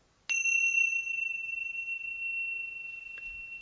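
A small hand-held meditation chime struck once about half a second in. It rings with a single clear high tone that slowly fades, marking the end of a period of silent meditation.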